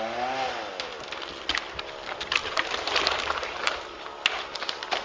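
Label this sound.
falling tree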